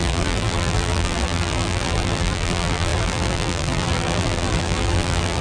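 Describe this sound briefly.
Recorded rain falling steadily: an even hiss with no separate drops standing out.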